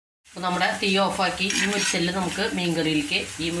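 A spatula stirring onions and curry leaves frying in oil in a clay pot, with sizzling and scraping against the pot. The sound drops out for half a second at the start.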